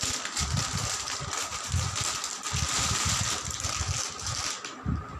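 Clear plastic packaging bag crinkling and rustling as it is handled and opened to take out folded cotton clothing, with handling bumps; the crinkling stops about four and a half seconds in.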